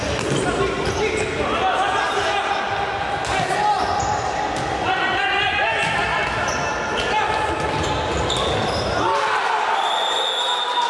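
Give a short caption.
A futsal ball being kicked and bouncing on a wooden hall floor, with sharp knocks among players' shouts, echoing through a large sports hall.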